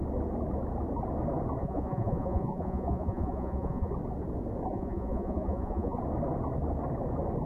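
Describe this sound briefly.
Steady, muffled low rumble of underwater ambient noise picked up by a submerged camera in its waterproof housing, with no separate events.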